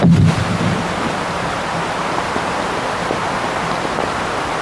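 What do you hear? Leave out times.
Recording from a microphone lowered down a borehole: a steady hiss.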